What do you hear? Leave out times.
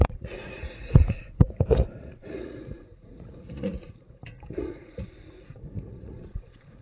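Muffled water sloshing and bubbling around a camera held underwater in shallow surf, coming in irregular swells.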